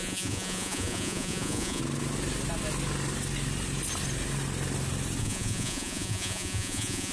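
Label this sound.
engine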